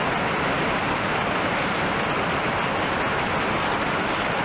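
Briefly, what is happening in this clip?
Steady rain falling on the roof, an even hiss.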